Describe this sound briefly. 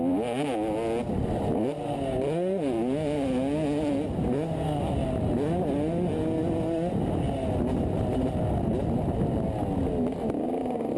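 Yamaha motocross bike's engine revving up and down over and over as it is ridden hard around a dirt track.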